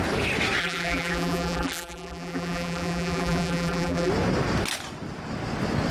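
Steady road-traffic noise from a busy city street, broken twice by a single sharp knock, about three seconds apart. After each knock the background briefly drops in level.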